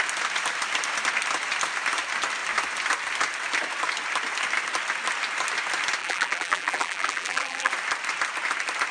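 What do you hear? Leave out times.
Audience applauding steadily: dense, many-handed clapping that holds at an even level throughout.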